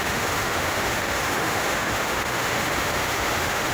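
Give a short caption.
Heavy rain falling steadily on grass and trees, an even hiss.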